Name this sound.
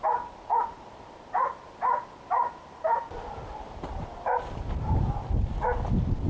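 dog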